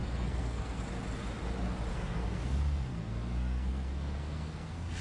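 Car engine running as the car rolls slowly, heard from inside the car as a steady low rumble whose pitch shifts slightly midway. A short hiss comes near the end.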